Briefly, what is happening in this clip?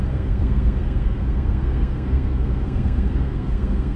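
Steady in-cabin noise of a car driving on a wet road: a low engine and road drone with an even hiss from the tyres on wet asphalt.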